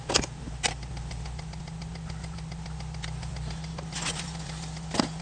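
Car engine idling, heard from inside the cabin as a steady low hum, with a few faint clicks, the loudest about half a second in.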